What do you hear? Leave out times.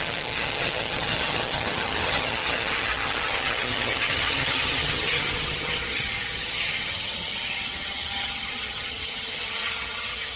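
Airbus Helicopters H135 (EC 135 P2) helicopter passing overhead.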